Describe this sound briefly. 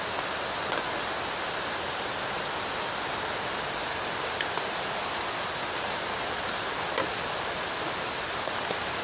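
Steady rushing hiss of drizzling rain and running water.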